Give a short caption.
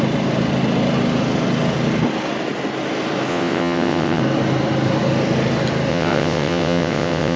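A steady low mechanical hum, like an idling engine, with indistinct voices in the background.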